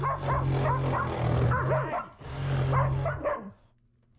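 A power saw running in two stretches, cutting out a wooden wall footer, with a short break a little after two seconds in; a dog makes short, high, repeated calls, several a second, over the saw. Both stop about three and a half seconds in.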